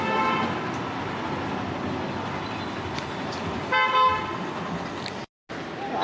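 A horn sounds twice over a steady background noise: a longer toot about a second long at the start, then a short one about three and a half seconds in, each holding one steady pitch.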